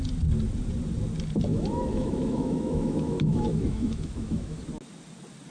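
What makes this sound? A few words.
wind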